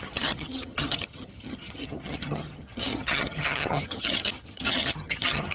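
Blue paper shop towel wiping and scrubbing a VW Beetle door hinge: a run of short, faint scraping strokes.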